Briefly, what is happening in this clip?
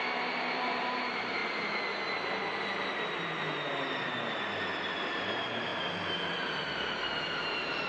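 A 1991 Honda CRX's 1.6-litre four-cylinder engine is pulling under load on a chassis dynamometer.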